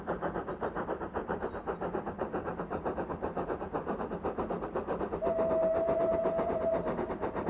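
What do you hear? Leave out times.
Steam locomotive: a loud hiss of escaping steam.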